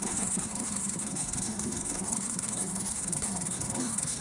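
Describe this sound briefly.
Turbocharged 2332cc air-cooled VW flat-four idling loudly.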